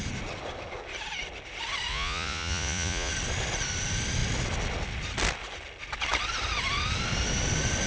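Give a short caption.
RC car heard from its own onboard camera while driving on asphalt: a heavy rumble from the tyres and the shaking chassis, with the motor's whine sweeping up in pitch each time it speeds up. A few sharp knocks come from jolts.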